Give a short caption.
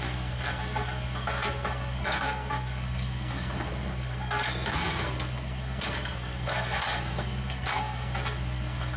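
Mini excavator's diesel engine running steadily while its bucket works demolition debris, with scattered knocks, cracks and clattering of broken wood and siding.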